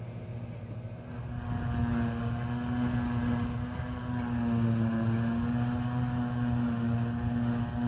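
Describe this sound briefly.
John Deere 6710 self-propelled forage harvester working in grass silage, its diesel engine and chopping and pickup machinery giving a steady heavy drone under load.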